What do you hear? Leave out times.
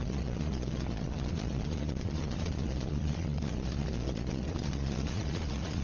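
AutoGyro MTOsport gyroplane in cruise flight, heard from its open cockpit: the steady drone of the engine and pusher propeller with wind rushing over the microphone.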